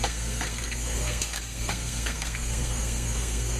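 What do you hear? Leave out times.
Automated plant bedding machinery running: a steady hum and hiss.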